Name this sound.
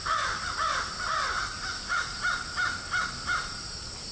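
bird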